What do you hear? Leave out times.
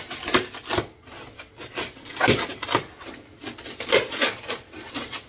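A knife cutting and tearing through the white wrapping of a large box, in irregular bursts of sharp scraping and crackling.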